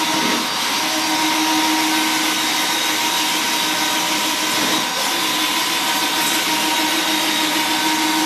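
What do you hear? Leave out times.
ColorSpan 72UVR UV wide-format printer running a print: a steady machine whir and fan hiss.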